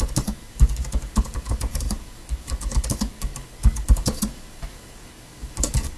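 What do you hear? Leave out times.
Typing on a computer keyboard.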